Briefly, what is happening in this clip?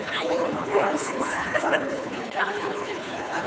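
Several people talking at once: overlapping conversational chatter in a large room.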